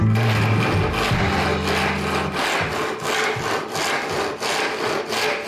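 Hand panel saw, freshly refiled to rip-cut teeth and reset, ripping along a board in a steady run of back-and-forth rasping strokes.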